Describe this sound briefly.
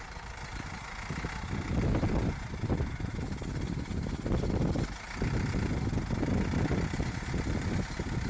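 Hürlimann H-488 Turbo Prestige tractor's turbo diesel engine running under load while pulling a mounted reversible plough through soil.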